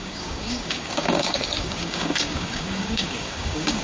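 Scattered light clicks and taps of small medicine bottles, vials and their packaging being handled, a few with a faint glassy ring.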